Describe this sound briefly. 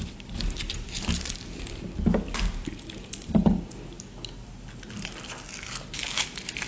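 Close-miked crackling and tearing of puffed, deep-fried bhatura bread pressed and torn apart by hand, with a few louder thumps and soft wet squishes as pieces scoop up chickpea curry.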